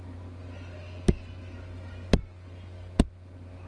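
Four sharp computer mouse clicks about a second apart, over a steady low hum.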